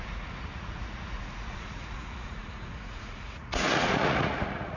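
A lit fuse hisses steadily, then about three and a half seconds in a 50 mm fire pot (ground mine firework) goes off with a sudden loud bang. A hiss follows that fades over about a second as it throws up its column of sparks.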